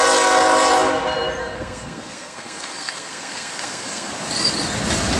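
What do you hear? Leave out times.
Horn of a Kansas City Southern GE ES44AC locomotive sounding the grade-crossing signal: two long blasts, a short one.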